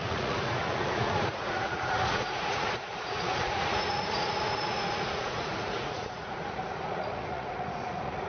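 Loud, steady noise of heavy machinery and street traffic at a building demolition, with a hydraulic excavator working at the concrete structure. A faint high whine wavers through it, and there are a few brief knocks.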